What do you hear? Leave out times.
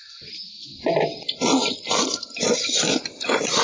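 Someone eating zhajiangmian noodles in fried bean sauce, heard close up.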